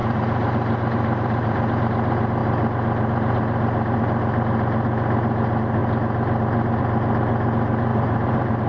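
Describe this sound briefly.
Scania 112-360 truck's 11-litre straight-six turbo diesel idling steadily.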